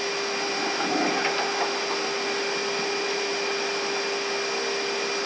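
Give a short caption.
Steady fan-like hiss with a constant hum tone: the ambient noise of an Airbus A380 flight deck parked at the gate, with its ventilation and equipment running.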